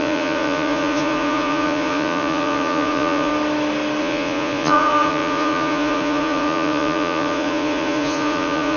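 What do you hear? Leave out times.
Samix microwave oven running on medium-high and heating: a steady hum.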